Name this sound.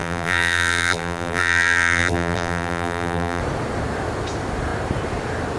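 bird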